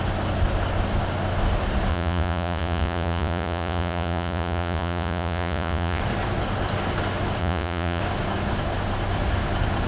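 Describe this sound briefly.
Heavy diesel engines running steadily while a Cat log loader swings a log over a logging truck.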